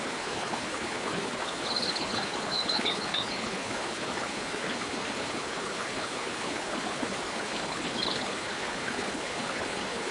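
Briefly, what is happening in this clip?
Steady rushing noise of flowing water, like a stream.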